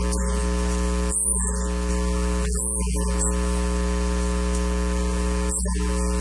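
Steady electrical mains hum, a low buzz with several overtones, broken by a few brief high hissing bursts about 1.3, 3 and 6 seconds in.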